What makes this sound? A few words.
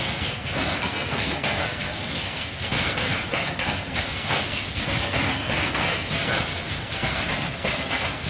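freight train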